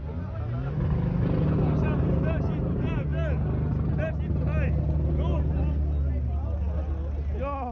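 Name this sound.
car engine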